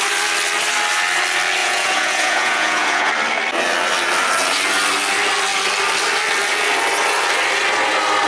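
World Superbike racing motorcycles running at high revs past the trackside, several engine notes overlapping and rising and falling in pitch as the bikes pass and shift.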